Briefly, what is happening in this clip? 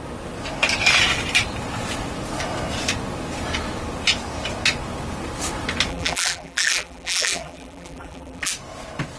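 Glock 17 Gen 4 9mm pistol being reassembled and handled with its new recoil spring fitted: a series of sharp metallic clicks and clacks of the slide and frame.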